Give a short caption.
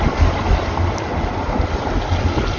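Steady rushing noise with a heavy, fluttering low rumble: wind buffeting the microphone.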